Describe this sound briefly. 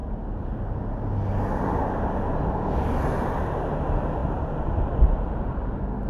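Car driving.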